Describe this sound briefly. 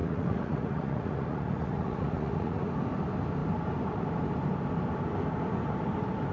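Steady road and engine noise from a moving vehicle, even throughout, with a faint steady hum on top.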